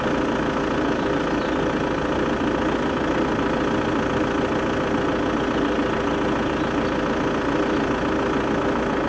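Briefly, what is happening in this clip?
Level crossing's electric warning bells ringing steadily and without a break while the barriers are down, signalling an approaching train.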